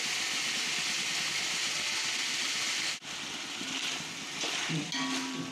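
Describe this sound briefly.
Chicken pieces in masala sizzling in a stainless steel pot while a metal slotted spoon stirs and scrapes them around the pot in repeated strokes.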